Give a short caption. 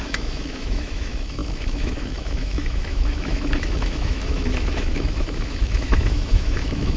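Intense Recluse mountain bike ridden down a dirt singletrack: steady wind rumble on the microphone and tyre noise, with scattered sharp clicks and rattles from the bike over the rough trail.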